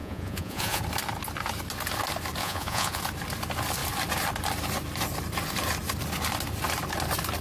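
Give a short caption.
Crinkling and crackling of a plastic snack bag being handled and opened, irregular throughout, with a person chewing food.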